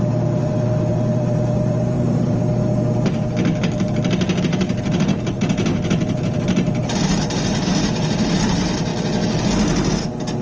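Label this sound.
wood lathe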